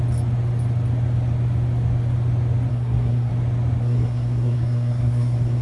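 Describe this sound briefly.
A steady low hum.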